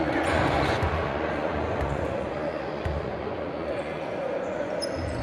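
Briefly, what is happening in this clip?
A basketball bouncing a few times on a hardwood gym floor before a free throw, with the murmur of voices echoing in a large hall.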